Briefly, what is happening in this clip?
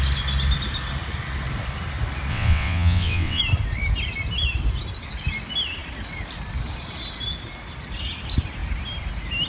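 Outdoor ambience of small birds chirping and singing in short, scattered calls.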